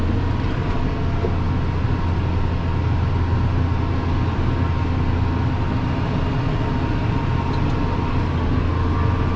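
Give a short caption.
Case IH tractor running steadily under way, pulling a working John Deere round baler, heard from inside the tractor cab.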